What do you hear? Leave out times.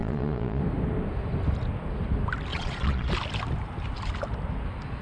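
Wind buffeting the microphone.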